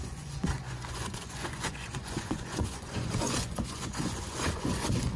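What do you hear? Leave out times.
Cardboard boxes being opened and rummaged through by gloved hands: flaps scraping and rustling, with irregular knocks.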